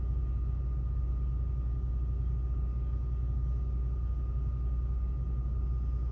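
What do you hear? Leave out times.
Idling semi truck's diesel engine, a steady low rumble with a faint constant high whine above it and no change throughout.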